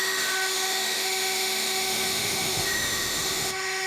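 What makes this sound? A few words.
CNC router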